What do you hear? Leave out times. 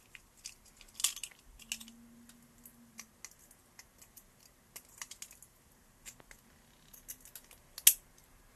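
Sparse, irregular light clicks and small metallic taps of tools and parts being handled, typical of taking apart an old pressed-steel Tonka toy truck.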